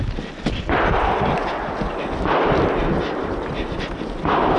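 Three gunshots from another hunter's gun, fired at a buck, heard at a distance. They come about a second and a half to two seconds apart, and each trails off in a long rolling echo.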